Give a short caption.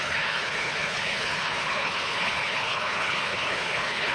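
Boeing 737 jet airliner's engines running steadily at taxi power as it rolls past close by: an even, unbroken engine noise with no rise or fall.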